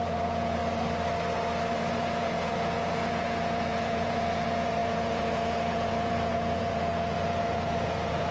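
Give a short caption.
A vehicle engine idling steadily: a constant hum with a few steady tones and no change in speed.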